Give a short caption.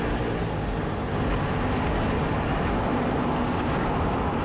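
A car driving on a rough street, heard from beneath it.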